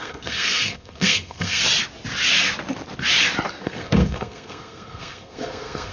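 Hands rubbing and pressing a cloth strip flat onto fabric laid on a workbench, five short swishes, then a single thump about four seconds in.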